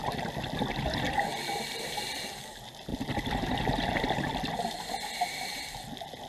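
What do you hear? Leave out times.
Scuba diver breathing through a regulator underwater: a short hiss on each inhale.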